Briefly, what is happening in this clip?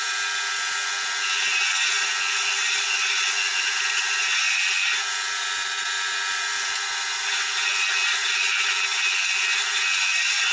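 Wood lathe running with a pen blank on the mandrel: a steady hum under a hiss that swells and eases irregularly.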